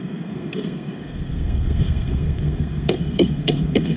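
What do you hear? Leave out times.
Small open fire of dry bamboo and sticks burning, with a steady low rumble. Sharp cracks and pops from the burning wood.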